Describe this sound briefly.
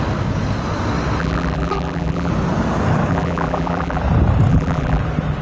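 Diesel coach bus engine running as the bus passes close by on the bend, its low drone swelling and fading.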